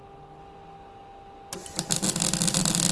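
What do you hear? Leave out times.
Electric arc welding on steel: after a low steady hum.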